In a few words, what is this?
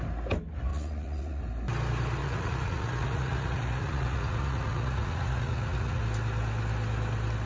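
bulldozer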